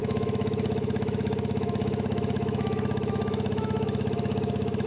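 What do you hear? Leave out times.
Boat engine running steadily with a fast, even pulsing, driving a long wooden boat under way; it is loud and close, heard from on board.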